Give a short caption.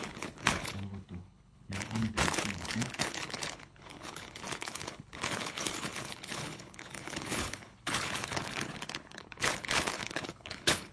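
Crinkling of plastic packaging and a paper instruction sheet being handled, with small clicks and clinks of furniture hardware pieces, in irregular bursts.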